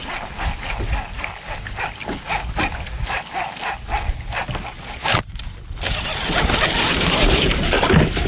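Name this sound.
boat motor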